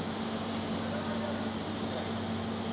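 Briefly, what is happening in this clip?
CAT 320C excavator's diesel engine and hydraulics running with a steady, even hum. The hydraulic breaker is not striking while the boom moves it across the concrete stair slab.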